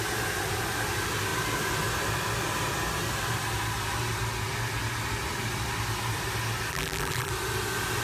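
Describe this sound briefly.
Commercial gas-fired water heaters running in a boiler room: a loud, steady mechanical hum with a deep, unchanging drone underneath.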